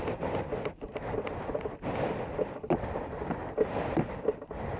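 Snowmobile running, with irregular crackling, clicks and knocks over a steady rush of noise.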